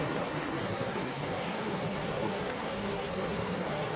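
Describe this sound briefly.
Muddy floodwater rushing through a desert wash, a steady, even rushing noise.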